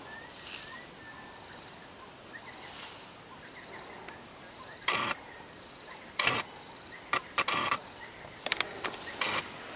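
A string of short, sharp thuds, about eight of them at irregular intervals starting about halfway through: dung boluses dropping from a defecating African elephant and hitting the ground, over a faint steady background hiss.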